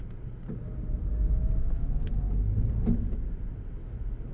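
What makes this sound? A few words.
SUV engine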